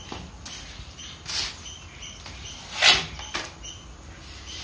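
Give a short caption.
Steel plastering trowel scraping and pressing cement mortar into gaps along the wall's corner edge: a few short scrapes.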